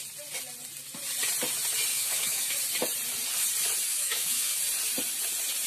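Sliced onions sizzling in a hot wok on a gas burner. The frying hiss gets much louder about a second in, and a metal ladle knocks and scrapes against the wok roughly once a second as they are stir-fried.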